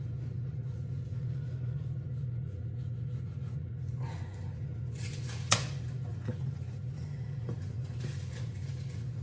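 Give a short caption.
A steady low hum.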